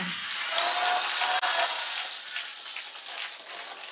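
Audience applause, fading away over a few seconds, with faint voices in the hall.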